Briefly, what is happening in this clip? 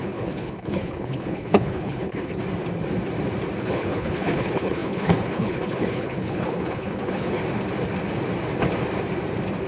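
Steady rumble of an idling vehicle in blizzard wind.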